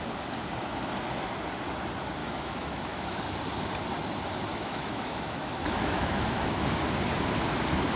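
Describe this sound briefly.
Steady rushing of a river running high with spring runoff.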